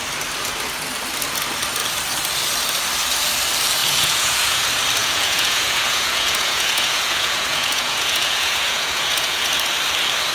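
H0-scale model express train rolling past on the layout's track: a steady rushing rattle of the coaches' wheels, growing louder from about a second in as the coaches pass close by, with faint clicks over the rail joints.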